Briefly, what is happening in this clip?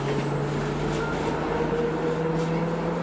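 Milan M5 driverless metro train (AnsaldoBreda Driverless Metro) accelerating in a tunnel.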